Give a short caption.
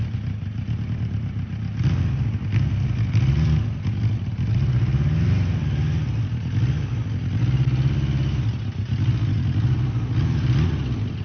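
Sport bike engine running and revving up and down.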